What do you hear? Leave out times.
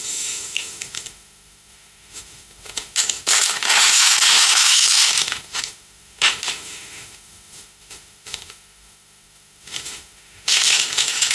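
Paper and craft materials being handled.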